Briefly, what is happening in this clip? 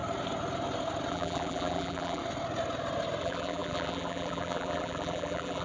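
Engine of a homemade portable log-sawing rig running steadily, its sound shifting abruptly a few times.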